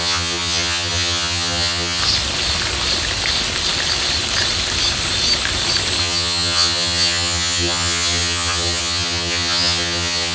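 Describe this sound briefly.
Steady, high-pitched chorus of summer insects with faint scattered ticks.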